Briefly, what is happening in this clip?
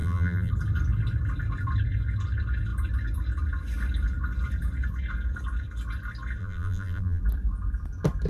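Return-flow water from the drip tower's pots falling through a hole into the plastic reservoir tub: a steady splashing that booms in the hollow tub and is a bit noisy.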